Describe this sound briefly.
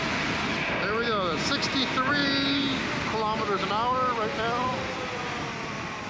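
Wind rushing over the microphone and road noise while riding a Kukirin G3 Pro dual-motor electric scooter, with a faint steady whine from the motors underneath.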